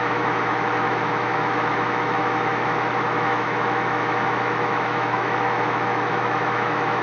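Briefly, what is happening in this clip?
Countertop microwave oven running mid-cycle: a steady hum and fan whir that stays unchanged throughout.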